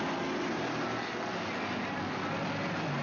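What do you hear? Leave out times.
A field of hobby stock race cars running hard around an oval track, engines at high revs.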